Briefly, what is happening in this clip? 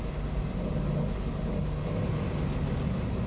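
Ikarus 127V city bus heard from inside, under way: the diesel engine and drivetrain running with road noise, the engine note shifting as the bus speeds up and slows.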